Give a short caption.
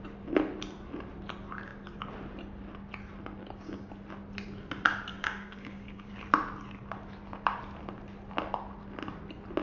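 Close crunching and chewing as a person bites into and chews pieces of baked clay lamp, picked up by a clip-on microphone.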